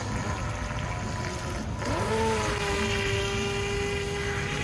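Electric motor of an FT009 remote-control racing boat whining as the boat speeds across the water; about two seconds in the whine rises sharply in pitch, then holds steady.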